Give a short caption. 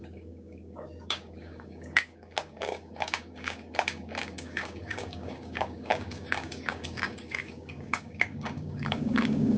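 Close-up biting and chewing of hard white chalk-like sticks: many sharp, crisp crunches and snaps.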